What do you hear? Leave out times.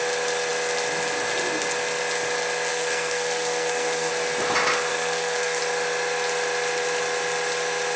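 Steady hiss and hum of a plank steam box running.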